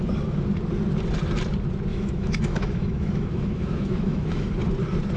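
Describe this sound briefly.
Riding noise of a mountain bike at speed on a dirt forest road: a steady rumble of tyres on the ground and wind on the action camera's microphone, with a few short rattles and clicks.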